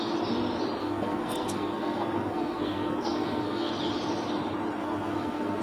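Birds chirping in short high calls every second or so over a steady low room hum, with a couple of light clicks about one and a half seconds in.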